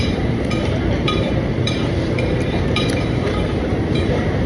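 Repeated light clinks of cutlery against dishes, about one a second, over the steady background din of a busy food court.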